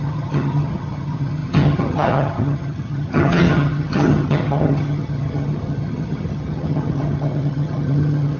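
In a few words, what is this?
tail light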